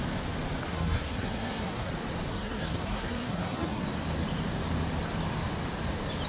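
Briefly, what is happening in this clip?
Steady low outdoor background rumble with a few faint, short, high bird chirps scattered through it.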